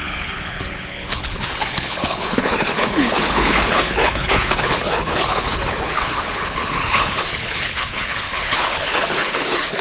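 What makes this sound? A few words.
snowscoot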